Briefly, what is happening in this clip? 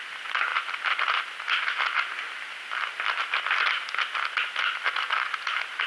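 ShengShou Kilominx (2x2 Megaminx) being scrambled by hand: a quick, irregular run of faint plastic clicks as its faces are turned.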